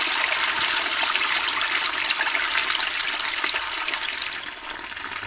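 Toilet flushing: a steady rush of water that weakens over the last second or so and tails off near the end.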